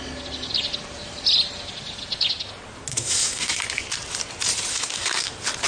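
A few faint bird chirps, then from about two and a half seconds in, sheets of stiff wrapping paper rustling and crinkling in a rapid, uneven run as they are handled and folded on a table.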